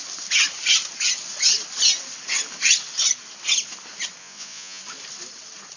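A baby macaque squealing in a quick run of about ten short, high-pitched cries, roughly three a second, while an adult handles it; the cries stop about four seconds in.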